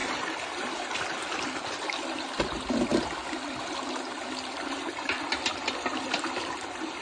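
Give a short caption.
Water trickling and running steadily.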